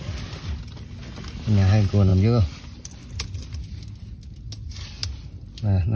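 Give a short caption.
Scattered sharp clicks and crackles of twigs, dead leaves and wet mud being handled among mangrove roots while a crab burrow is dug open.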